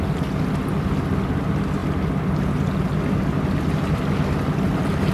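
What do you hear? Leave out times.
Coastal cargo ship's diesel engine running with a steady low drone as the vessel passes, over a constant rush of water and wind.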